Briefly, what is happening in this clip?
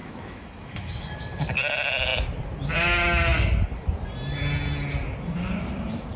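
Zwartbles sheep bleating.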